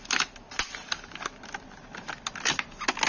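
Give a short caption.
Plastic packaging being handled and opened.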